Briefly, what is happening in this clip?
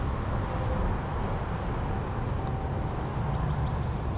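Wind buffeting the microphone: a steady, heavy low rumble.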